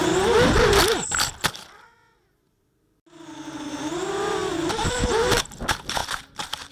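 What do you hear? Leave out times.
A 250-size FPV racing quadcopter's brushless motors (RCX 1806 2400KV) and HQProp 5040 propellers whining, the pitch rising and falling with the throttle, in several stretches that cut off abruptly.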